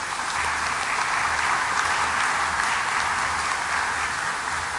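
Audience applauding: a steady patter of many hands clapping that dies down at the very end.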